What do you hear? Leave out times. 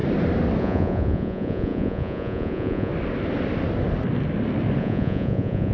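Road noise and wind rumbling over a GoPro lying on the highway surface.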